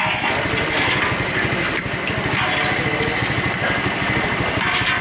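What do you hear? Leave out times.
A small engine running steadily with a fast, even beat, with a few short knocks over it.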